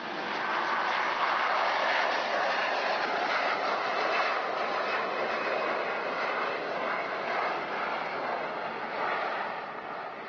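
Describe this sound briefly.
Jet noise from the two Rolls-Royce Trent 772B turbofans of an Airbus A330-300 at takeoff power as it climbs away.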